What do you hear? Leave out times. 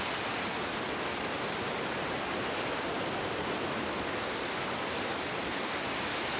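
Water rushing and tumbling over rocks in a small waterfall cascade, a steady, unbroken rush.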